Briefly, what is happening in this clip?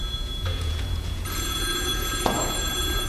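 Telephone ringing.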